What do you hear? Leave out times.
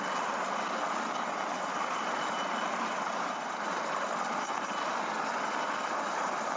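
Coastguard search-and-rescue helicopter hovering low over the sea: a loud, steady rush of rotor and engine noise with a thin, steady high whine above it.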